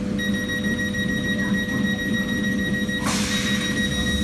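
Door warning tone on a Class 365 electric multiple unit: a steady high-pitched tone starts about half a second in and holds, over the stationary train's steady electrical hum. About three seconds in, a hiss joins as the doors begin to close.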